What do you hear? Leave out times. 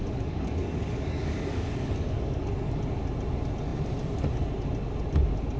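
Cabin sound of a 2001 Suzuki Swift's 1.3-litre four-cylinder engine and tyres on a snowy road: a steady low rumble.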